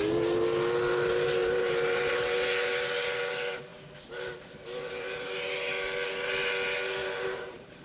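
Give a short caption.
DT668 steam locomotive running, a loud noise with a fast even beat.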